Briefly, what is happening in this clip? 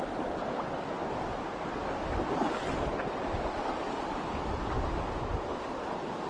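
Shallow, fast mountain stream rushing over rocks and boulders close to the microphone: a steady, even rush of water.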